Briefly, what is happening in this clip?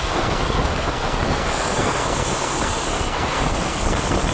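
On-board sound of a motorcycle's inline-four engine under way.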